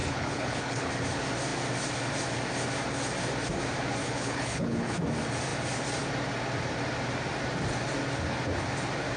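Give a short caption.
Steady machine hum and hiss, with a few scattered short knocks and thuds from a knife and a pork side being cut and shifted on a metal table.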